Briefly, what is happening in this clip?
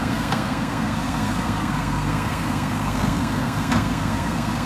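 JCB backhoe loader's diesel engine running steadily while the backhoe arm works the soil, with occasional sharp knocks.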